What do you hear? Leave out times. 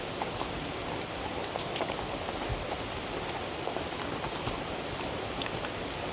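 A dog eating soft mixed food from a wooden bowl: irregular small clicks and smacks of licking and chewing, heard over a steady rain-like hiss.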